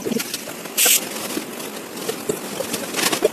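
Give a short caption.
Paintbrush dabbing and scratching on watercolour paper, with irregular small ticks and rustles from handling.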